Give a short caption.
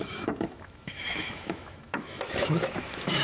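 Water being gulped from a plastic gallon jug, with heavy breaths between drinks and the jug's plastic clicking and knocking as it is handled.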